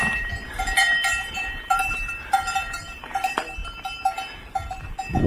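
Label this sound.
cowbell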